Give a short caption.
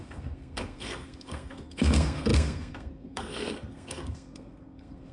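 Paper towel wiping stain back off a wooden shelf board in repeated rubbing strokes.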